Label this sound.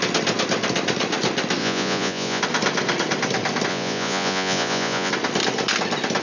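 machine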